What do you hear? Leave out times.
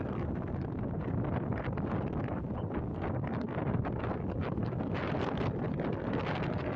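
Strong, gusty wind buffeting a phone's microphone.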